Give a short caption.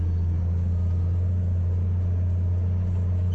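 Massey Ferguson 8210 tractor's diesel engine running steadily at working speed while pulling a disc harrow, a loud, even low hum.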